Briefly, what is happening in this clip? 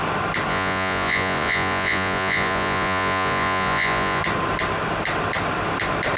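iPod touch on-screen keyboard key clicks: about sixteen short, faint, high clicks at uneven spacing as letters are typed one by one.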